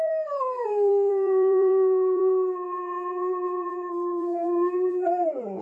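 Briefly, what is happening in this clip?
German Shepherd howling.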